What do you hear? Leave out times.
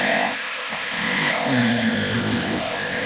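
Handheld electric power tool cutting into a van's rubberised floor coating, its motor whine sliding down in pitch as it bites and back up as it eases off, again and again.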